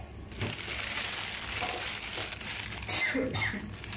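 Plastic bag crinkling and rustling as a crab is handled and laid down on it, with two short, louder bursts about three seconds in.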